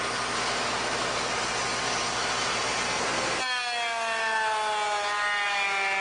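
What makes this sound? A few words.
belt sander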